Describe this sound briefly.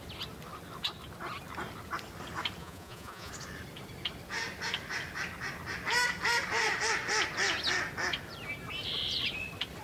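Small birds at a seed feeder chirping, mostly house sparrows, with short scattered chirps throughout.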